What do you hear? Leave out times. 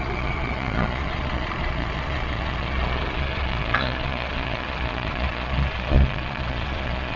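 Tow vehicle's engine running steadily at low revs, with a few sharp knocks now and then.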